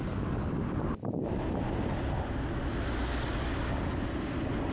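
Wind rushing over the microphone of a camera carried on a moving bicycle, a steady noise with road noise underneath; it drops out briefly about a second in.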